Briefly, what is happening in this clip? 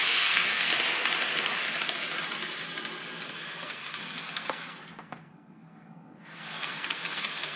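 Greenmax N-gauge model train of the Shizuoka Railway A3000 two-car set, running on the layout's track. Its motor and wheels make a whirring hiss that swells as the train passes close and fades as it moves away, several times over, dropping almost away briefly between passes.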